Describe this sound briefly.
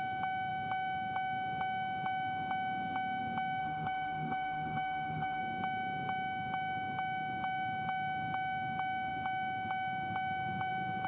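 Railway level-crossing warning bell ringing continuously: a steady ringing tone struck again in a fast, even rhythm, which signals that a train is approaching and the barriers are down. Road traffic runs underneath.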